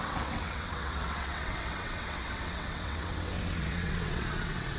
Sec., Jiayuan Rd., Shulin Dist., New Taipei City - Cicada and traffic sounds
Cicada sounds, Traffic Sound
Binaural recordings, Sony PCM D50+Soundman okm
New Taipei City, Taiwan